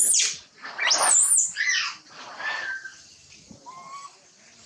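Baby long-tailed macaque screaming to be nursed: two loud, shrill squeals in the first second and a half, then a few fainter, lower whimpering calls that die away about four seconds in.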